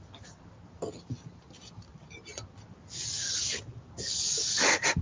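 Two short brushing strokes across a wooden tabletop, each under a second, the second following right after the first, with a few faint clicks before them.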